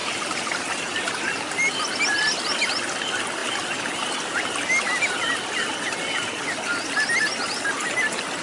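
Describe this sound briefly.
Waterfall rushing steadily, with many wild birds chirping and trilling over it in short, repeated calls.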